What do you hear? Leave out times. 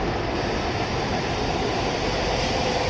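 JR Central N700S Shinkansen trainset pulling out of the station and accelerating: the traction motors' whine rises steadily in pitch as it gathers speed, over a rumble of wheels and running gear that grows louder throughout.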